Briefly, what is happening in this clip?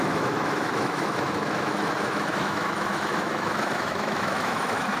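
Helicopter flying low overhead and coming in to land, its rotor and engines making a loud, steady noise.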